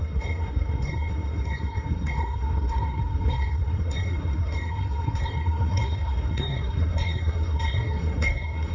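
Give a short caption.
Lead diesel locomotives of a CSX freight train rumbling slowly closer, the low engine sound growing louder throughout. A grade-crossing bell rings steadily over it in an even repeating pattern.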